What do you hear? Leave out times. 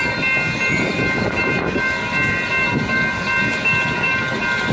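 Union Pacific freight train led by EMD diesel locomotives approaching: a continuous low rumble of the engines and wheels, with several steady high tones held over it.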